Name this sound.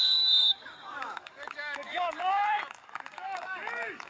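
whistle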